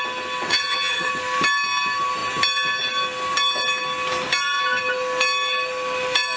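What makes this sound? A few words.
steam locomotive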